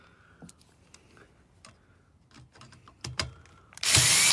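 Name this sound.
cordless drill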